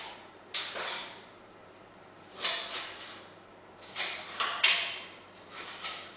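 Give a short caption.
A kitchen knife chopping leek on a chopping board: several short runs of quick cuts, each blade stroke a sharp knock, with brief pauses between the runs.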